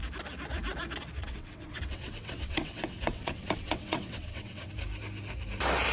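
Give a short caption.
Brush and cloth scrubbing a car's interior trim and leather steering wheel, in quick, even rubbing strokes.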